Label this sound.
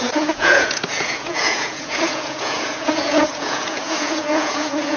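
bees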